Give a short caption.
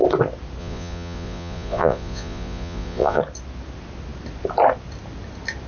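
Close-miked chewing of a mouthful of bread with the mouth closed: scattered moist clicks and smacks.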